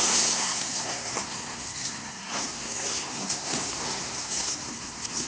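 Water splashing and sloshing as people jump into and wade through a river, loudest at the start and settling into a steady hiss.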